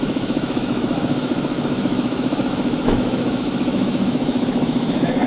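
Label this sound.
pressure washer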